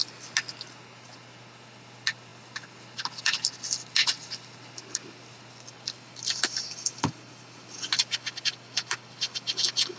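Backing being picked and peeled off a double-sided sticky strip on cardstock: scattered small clicks and paper scratches, with a sharper tick just before the halfway point and a denser run of scratching toward the end.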